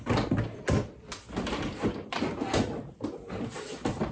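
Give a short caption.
Knocks and bumps of an object being pushed and shifted into a tight spot, with handling rustle between them.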